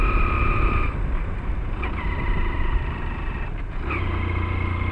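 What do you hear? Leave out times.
Hero Splendor 100 cc single-cylinder four-stroke motorcycle under way, the engine running with a steady low rumble of wind and road noise on a helmet-mounted microphone.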